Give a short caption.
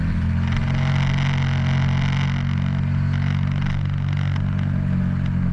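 KTM 1290 Super Duke R's big V-twin engine running steadily under load at road speed, with wind rushing past.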